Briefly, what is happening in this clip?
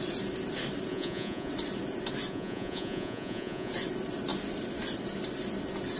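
Fried rice sizzling in a non-stick wok while a metal spatula stirs and scrapes it: a steady sizzle broken by frequent irregular scrapes and taps of the spatula against the pan.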